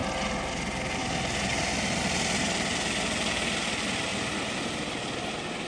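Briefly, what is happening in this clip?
Helicopter flying low past.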